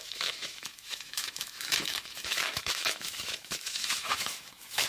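Packaging bag crinkling and tearing as it is opened by hand, in irregular crackles that are loudest about two to three seconds in.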